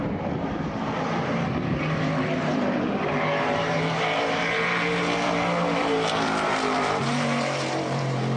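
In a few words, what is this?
race car engine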